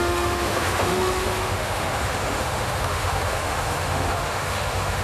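Shallow rocky stream flowing steadily: a continuous wash of running water.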